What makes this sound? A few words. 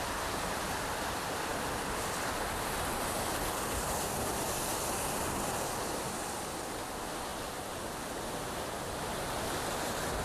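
ocean waves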